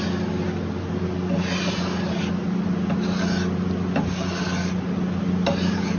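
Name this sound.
paint scraper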